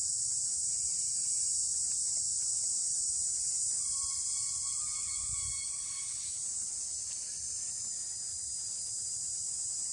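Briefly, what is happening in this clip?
Steady, high-pitched chorus of insects droning without a break.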